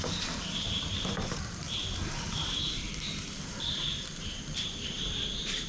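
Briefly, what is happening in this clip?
Crickets chirping in short repeated trills throughout, with a few sharp clicks and knocks of handling mixed in.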